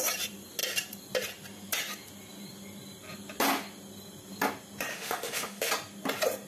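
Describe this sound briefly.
A metal spoon repeatedly scraping and clinking against a metal bowl and kadhai as cooked dal is scraped out into the pan, in many short, uneven strikes.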